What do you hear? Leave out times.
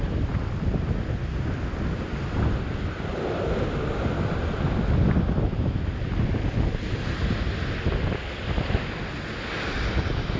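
Ocean surf breaking and washing over rock ledges, swelling louder as each wave comes in, with wind buffeting the microphone as a steady low rumble.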